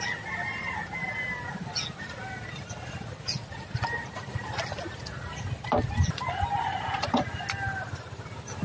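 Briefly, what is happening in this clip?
Chickens clucking and roosters crowing, calling on and off, with a few sharp clicks scattered through.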